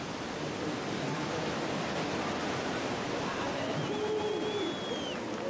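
Ocean surf: a wave breaking and whitewater rushing in a steady wash, with faint voices in the background.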